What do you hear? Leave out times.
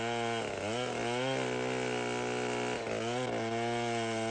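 Two-stroke chainsaw cutting into the trunk of a large tree.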